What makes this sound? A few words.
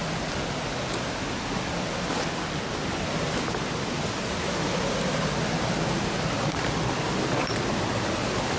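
waterfall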